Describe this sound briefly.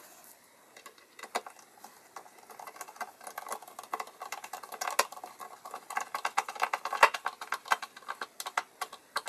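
Hand screwdriver turning the screws that fix knobs to a drawer front, with the knob and drawer handled.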